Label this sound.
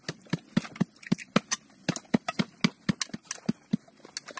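bamboo poles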